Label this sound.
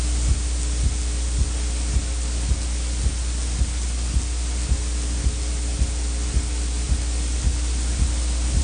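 electrical hum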